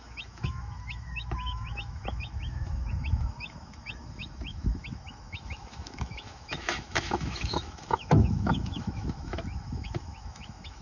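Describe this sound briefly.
Young chicks peeping in rapid, repeated short chirps while a broody hen clucks softly.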